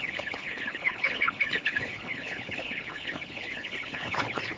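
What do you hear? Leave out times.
A large flock of chickens clucking continuously, many birds calling over one another.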